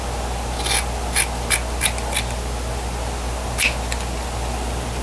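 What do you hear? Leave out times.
Scissors snipping thin cloth: five quick snips in a row.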